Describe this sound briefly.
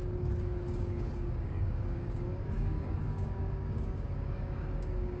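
Scania DC09 five-cylinder diesel engine of a Scania K280UB city bus, heard from inside the bus as it drives. A steady low drone runs under higher whining tones that rise and fall.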